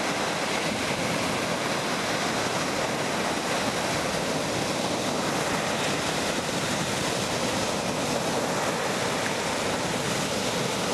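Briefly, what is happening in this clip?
Choppy waves breaking and washing up onto a pebble shore: a steady, dense rush of surf.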